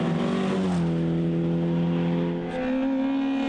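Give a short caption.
Classic racing cars at full throttle on a hillclimb, the engines revving up through the gears: the pitch climbs again and again and drops at each upshift.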